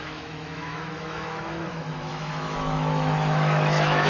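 Race car engine running at a steady pitch, with noise swelling louder over the last second and a half.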